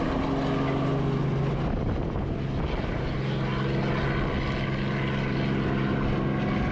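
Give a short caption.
A motor running steadily at an even pitch, loud and continuous.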